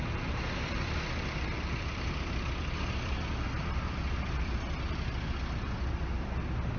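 Steady low rumble of heavy diesel engines idling, typical of parked buses running, over a constant haze of road traffic noise.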